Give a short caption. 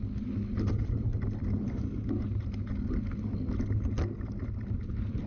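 A vehicle engine running steadily with wind buffeting the microphone, and scattered knocks and rattles over it.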